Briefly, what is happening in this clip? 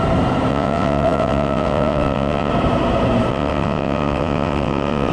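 Taiwan Railways EMU800 electric commuter train moving along the station platform.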